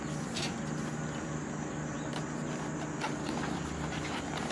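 A long cardboard box being pried and pulled open by hand: scattered scrapes and taps of the cardboard, a handful over a few seconds, over a steady low mechanical hum.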